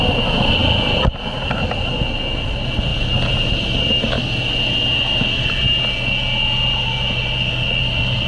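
Helicopter cabin noise heard from inside with the door open: a steady high turbine whine over the rotor's low hum and rushing wind. One sharp knock comes about a second in.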